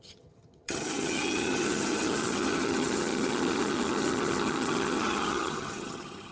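Electric mixer grinder switched on about half a second in, running at full speed with a steady motor hum as it grinds dry yellow mustard seeds in its steel jar, then switched off, its hum falling in pitch as it winds down.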